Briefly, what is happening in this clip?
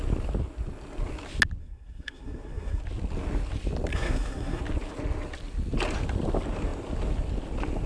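Wind buffeting the microphone and a Cube Stereo Hybrid 140 e-mountain bike rattling down a rough dirt downhill trail, with a steady rumble and many sharp clicks and knocks from the bike and tyres.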